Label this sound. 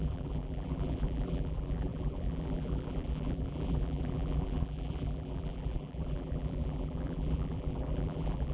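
wind noise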